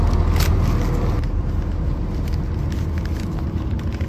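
Low steady drone of a Class 170 Turbostar diesel multiple unit's underfloor diesel engines idling while it stands at the platform, with a few faint clicks and knocks.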